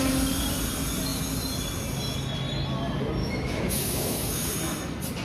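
R68 subway train braking to a stop at the platform: a rumble with thin wheel squeal that fades as the train slows, and a couple of short hisses near the end.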